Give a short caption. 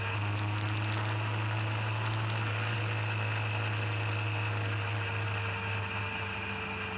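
Motorcycle engine running under way, heard from a camera mounted on the bike, with road and wind noise. Its note rises and falls as the rider opens and closes the throttle.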